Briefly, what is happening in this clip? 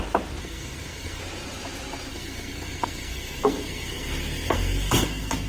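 Mallet blows on a Mitsubishi HF-SP502 AC servo motor being knocked apart for repair after an oil-contamination failure. Sharp knocks come in short runs of several quick strikes with pauses between, over a steady low hum.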